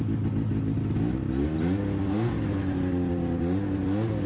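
1994 Ski-Doo Safari L snowmobile's two-stroke engine idling, then revved twice with the handlebar throttle, its pitch climbing and dropping back each time.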